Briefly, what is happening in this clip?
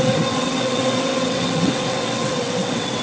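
Custom-built quadcopter's four electric motors and propellers humming in flight, a steady multi-tone buzz whose pitch wavers slightly as the throttle works to climb and hold position.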